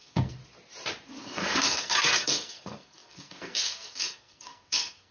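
Clattering of tools and lumber being handled at a chop saw: a string of sharp clicks and knocks, with a longer rattle about one and a half seconds in.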